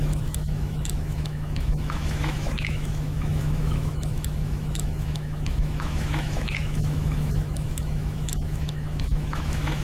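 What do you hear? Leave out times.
Close-miked ASMR lip-care sounds: a cotton swab dabbing balm onto the lips, giving scattered soft moist clicks and crackles. A steady low hum runs underneath.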